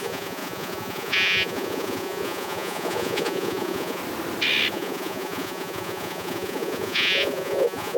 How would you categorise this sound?
Soundscapes > Nature